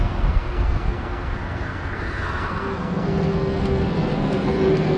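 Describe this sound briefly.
Diesel engines of loaded logging trucks driving past one after another among other road traffic.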